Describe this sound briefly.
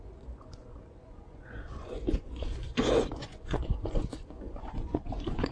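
Crunching bites and chewing of crispy battered fried chicken.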